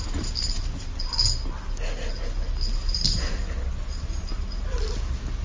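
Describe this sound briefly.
A young kitten giving a few faint, whimpering mews over a low handling rumble, with a few sharp light clicks.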